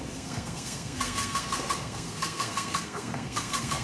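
Several short bursts of rapid, evenly spaced clicking, starting about a second in, with a faint steady tone under them, over a low hum of a crowded room.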